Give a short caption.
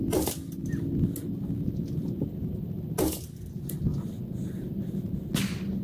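Rifle shots from a 5.56 AR-15-type rifle with a 12.5-inch chrome-lined barrel firing 77-grain match ammunition for a group.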